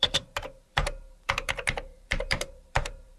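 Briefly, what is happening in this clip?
Typing on a backlit computer keyboard.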